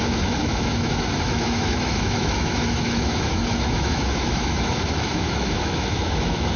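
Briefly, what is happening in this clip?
Salmon Street Springs fountain's ring of water jets arcing up and splashing down onto the basin and wet plaza: a steady rushing wash of falling water.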